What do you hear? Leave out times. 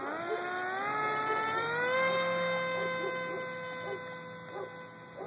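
Electric motor and propeller of a Polaris Ultra RC float plane whining while it taxis on the water.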